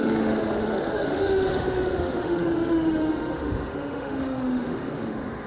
Sound effects > Vehicles
Tram arrival and departure sequences including door chimes and wheel squeal. Wet city acoustics with light rain and passing cars. Recorded at Sammonaukio (19:00-20:00) using iPhone 15 Pro onboard mics. No post-processing applied.